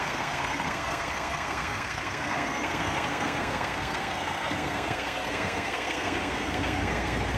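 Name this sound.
truck engine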